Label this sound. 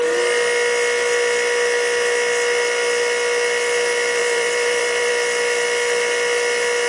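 lathe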